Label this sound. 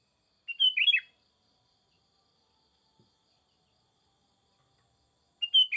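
bulbul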